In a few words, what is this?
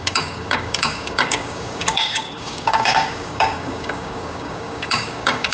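relay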